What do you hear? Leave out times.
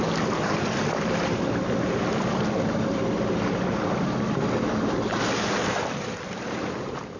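Yamaha WaveRunner personal watercraft running at low cruising speed, a steady low engine note under the splash and rush of water off the hull, with wind buffeting the microphone.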